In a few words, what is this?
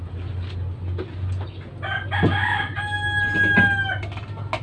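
rooster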